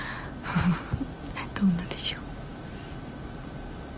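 A young woman's soft, breathy laugh with a few short voiced breaths in the first two seconds, then quiet room tone.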